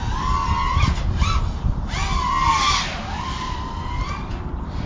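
FPV quadcopter's motors and propellers whining in flight, the pitch rising and falling with the throttle. A loud full-throttle surge comes about two seconds in and lasts about a second.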